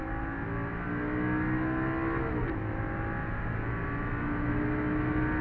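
Lamborghini engine under hard acceleration, heard from inside the cabin. The pitch climbs for about three seconds, drops sharply at a gear upshift, then climbs again more slowly.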